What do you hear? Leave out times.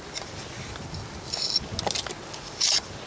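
Steel pointing trowel scraping wet mortar and packing it into the head joints of a brick arch.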